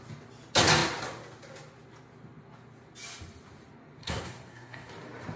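Kitchen oven door and roasting pan being handled as a tray of pumpkin goes into the oven: a loud bang about a second in, then two softer knocks a couple of seconds later.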